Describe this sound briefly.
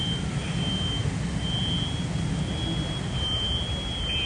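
Steady low rumble of a swollen river tributary in flood, its water rushing past the bridge. A thin high steady tone comes and goes over it.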